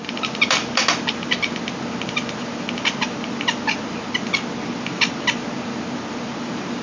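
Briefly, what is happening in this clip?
A cat making short, clipped chirping clicks at irregular intervals.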